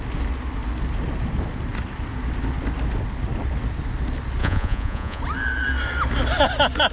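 Steady wind rumble on the microphone with rolling road noise from travelling over cracked asphalt. Near the end a person's voice calls out over it.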